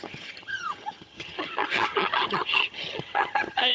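Girls' high-pitched laughter and squeals: a falling squeal about a second in, then short repeated bursts of laughing that grow louder through the second half.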